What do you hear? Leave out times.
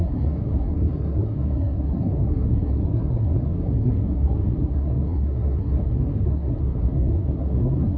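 Steady low road rumble of a car driving at speed, heard from inside the cabin.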